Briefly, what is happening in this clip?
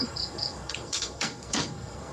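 Irregular sharp clicks and knocks, a few of them louder.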